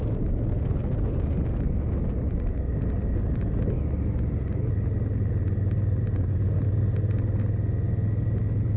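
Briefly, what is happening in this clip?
Riding noise from a 2018 Honda Africa Twin DCT: wind rushing over the microphone with the parallel-twin engine running underneath.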